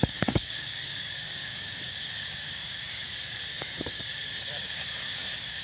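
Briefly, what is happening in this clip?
Steady insect chorus, a continuous high-pitched drone.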